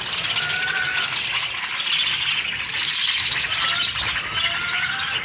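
A flock of budgerigars chattering all together, a dense high warble with short whistles standing out from it, as the hungry birds crowd and jostle over food.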